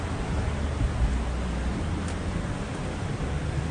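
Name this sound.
stream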